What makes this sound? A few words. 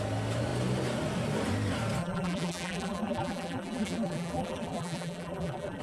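vehicle engine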